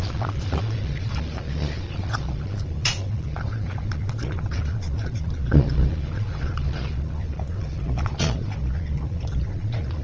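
Cat licking and chewing food from a dish: faint scattered wet clicks of tongue and teeth, with a couple of soft knocks about five and a half seconds in, over a steady low hum.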